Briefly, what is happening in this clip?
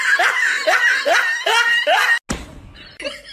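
Loud, hearty laughter.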